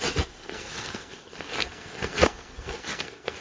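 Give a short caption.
Rustling and swishing of a nylon bivy bag and sleeping bag being handled and shaken out, in irregular strokes, with crunching steps in snow.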